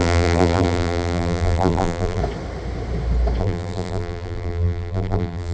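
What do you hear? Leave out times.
A train passing close by.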